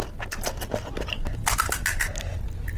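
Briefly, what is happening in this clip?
Close-miked eating of panipuri: crisp puri shells crunching as they are bitten, with chewing between the bites.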